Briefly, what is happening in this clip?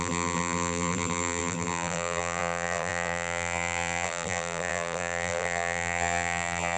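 Two-stroke chainsaw cutting into a tree trunk, its engine pitch dipping and recovering as the chain loads up in the wood.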